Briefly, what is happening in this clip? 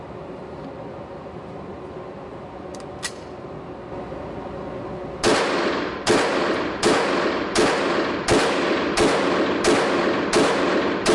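Suppressed .22 LR pistol shots.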